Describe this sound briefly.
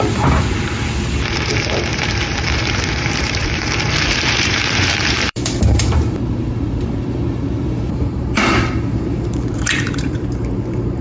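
Spaghetti and vegetables sizzling in a hot pan as they are stirred and tossed with a wooden spatula.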